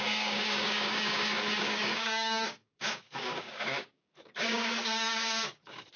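A handheld power tool's electric motor running with a steady hum, in four bursts of about one to three seconds, each cut off suddenly as the trigger is released.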